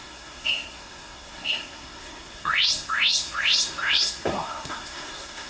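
Interval-timer app counting down to a Tabata work interval: three short high beeps a second apart, then four quick rising whoops signalling go. Near the end, thuds of feet landing on the floor as the jumping starts.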